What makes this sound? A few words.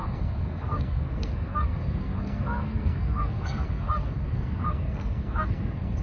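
goose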